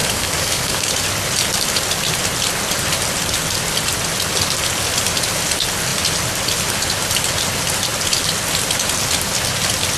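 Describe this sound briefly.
Steady rain falling, a continuous hiss with the quick ticks of many individual drops.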